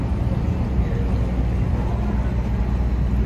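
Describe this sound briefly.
Ferry boat's engines running with a steady low hum, heard from the deck.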